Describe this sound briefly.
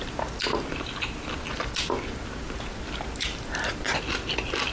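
Close-miked eating of seaweed-soup ramen.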